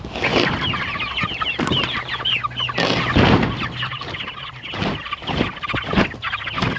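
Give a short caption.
A flock of young meat chickens peeping continuously in a chicken tractor. Several knocks from the wooden tractor being handled break in.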